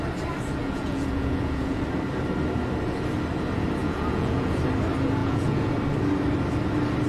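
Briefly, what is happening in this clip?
Bus engine and road noise heard from inside the cabin as the bus drives slowly, a steady low rumble with a faintly wavering drone.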